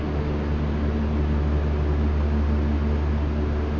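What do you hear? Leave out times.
A steady, low mechanical hum that holds several even tones without a break.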